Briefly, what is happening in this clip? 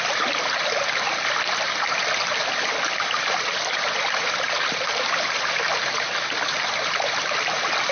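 River current rushing and gurgling steadily around a fallen branch in the water, with small splashy ticks scattered through it.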